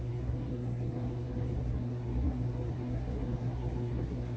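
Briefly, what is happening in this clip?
Steady low mechanical hum with a constant drone that does not change, like the machinery of ventilation or electrical equipment.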